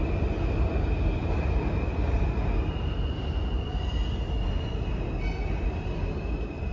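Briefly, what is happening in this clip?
A New York City subway train rumbling heavily through the station.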